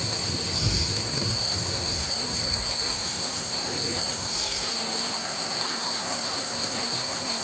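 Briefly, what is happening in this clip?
Field insects chirring.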